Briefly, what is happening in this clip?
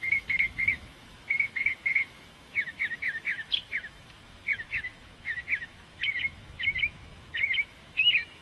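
A small bird chirping over and over in quick runs of short, downward-slurred notes.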